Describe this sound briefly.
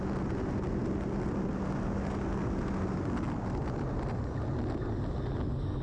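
Engine of a small motorized watercraft running under way, with wind and water rushing past.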